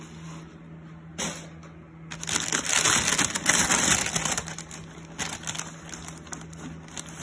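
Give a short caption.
Tissue paper and shoe wrapping rustling and crinkling in irregular bursts as a shoe box is unpacked by hand.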